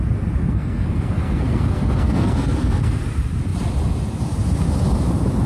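Small waves breaking and washing up a pebble beach, the surf hiss swelling twice, over a steady low rumble of wind on the microphone.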